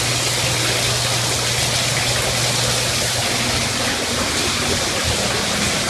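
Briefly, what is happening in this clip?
Storm water running in through brick basement walls into a flooded basement.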